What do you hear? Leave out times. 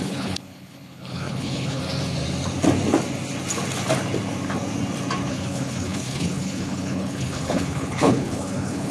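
Volvo excavator's diesel engine running steadily while its steel bucket works between marble blocks.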